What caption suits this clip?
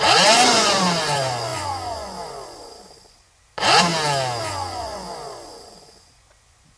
Various length of firering up a small vacuumduster